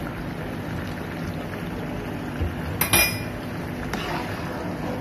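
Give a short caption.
Cornflour-thickened Manchurian gravy boiling in a metal pan, a steady bubbling hiss.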